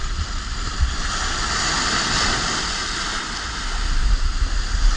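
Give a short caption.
Surf washing over a rocky shoreline.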